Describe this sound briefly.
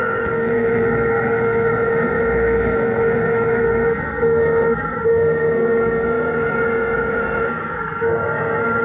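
Electric motor of an underwater scooter (diver propulsion vehicle) running with a steady whine.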